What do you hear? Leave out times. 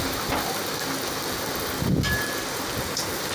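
Hot oil sizzling steadily in a steel kadai as stuffed wheat-flour snacks deep-fry.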